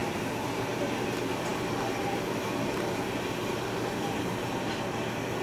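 Steady background hum of room noise with no distinct sounds.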